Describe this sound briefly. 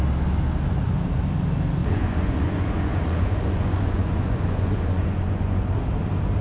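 Road traffic on a busy street: cars and motorbikes running past in a steady low rumble. The sound changes abruptly a few times.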